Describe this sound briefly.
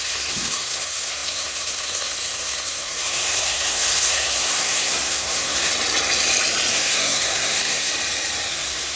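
Curry chicken frying and sizzling in a metal pot as a fork stirs and scrapes it.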